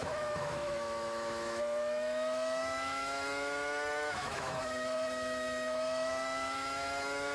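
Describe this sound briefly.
Toyota TF104 Formula One car's 3.0-litre V10 at full throttle, heard onboard: a high scream that climbs in pitch through the gears, with a quick drop at each upshift.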